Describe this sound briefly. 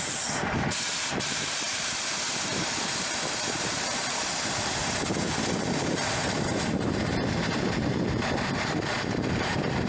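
Peterbilt 379 dump truck's Caterpillar C15 turbo diesel engine running steadily.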